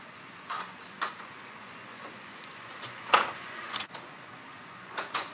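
Homemade plywood door on a box truck's rear opening being handled and swung shut: a scattering of wooden knocks and bumps, the loudest about halfway through.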